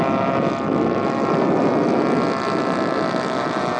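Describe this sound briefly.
Twin-engine radio-controlled scale model of a Douglas C-47 Dakota flying past, its two engines droning steadily. The drone grows louder as the model passes and dips slightly in pitch.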